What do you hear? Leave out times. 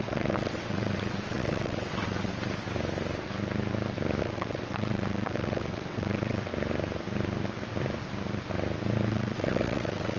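Persian Chinchilla cat purring faintly while dozing.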